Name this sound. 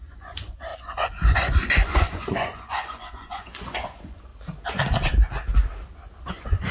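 dog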